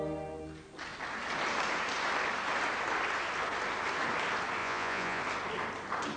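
Theatre audience applauding after the orchestra's held final chord cuts off just under a second in; the clapping dies away near the end.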